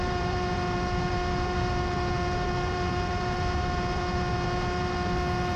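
Electric motor and propeller of a Mini Drak flying wing at steady cruise throttle, heard from the camera on board: an even whine with several higher tones stacked above it, over a low rumble of wind on the microphone.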